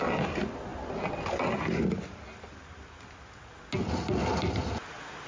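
A long metal ladle stirring a thick, milky yellow sweet mixture in a large aluminium cooking pot, scraping and sloshing in two bursts, the second about three and a half seconds in. After that only a steady hiss is left.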